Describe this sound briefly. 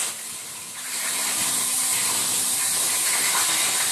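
CNC plasma torch cutting steel plate, a steady hiss.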